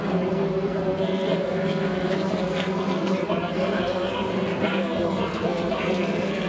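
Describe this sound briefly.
Engines of 2.5-litre class racing hydroplanes running at racing speed: a loud, steady engine drone whose pitch wavers slightly.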